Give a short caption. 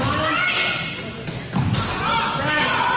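A basketball bouncing repeatedly on a hardwood gym floor, with indistinct talk and calls from players and spectators throughout, echoing in a large gym.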